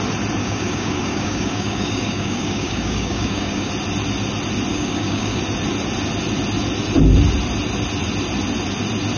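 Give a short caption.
Hot air rework gun blowing a steady hiss onto the circuit board, heating a faulty 12 V capacitor so it can be desoldered.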